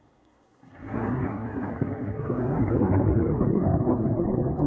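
Thunder from a close lightning strike during a snowstorm (thundersnow). After a near-quiet second, a loud rumble breaks in abruptly and keeps rolling without let-up.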